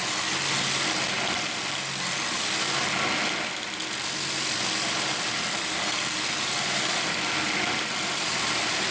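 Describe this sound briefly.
Knife blade being ground on the belt of a homemade belt sander driven by a sewing-machine motor: a loud, steady grinding hiss of steel against abrasive, over the motor's hum.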